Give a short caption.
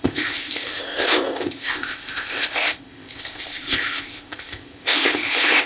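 Cardboard CD sleeves and a plastic mailer bag being handled: scattered rustles and small taps.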